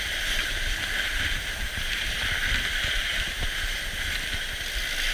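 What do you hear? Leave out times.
Norco Bigfoot fat bike riding over a packed snow singletrack, heard from a handlebar-mounted camera: a steady rumble of the tyres and frame, with scattered sharp clicks and knocks as the bike rattles over bumps.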